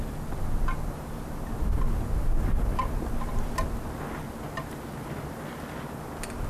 WHOA! i didnt know until just now that this recording started at 11:11 !!:!!
zoomh4npro
26 June 2018, ~11:00